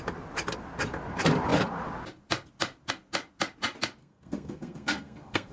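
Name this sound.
hammer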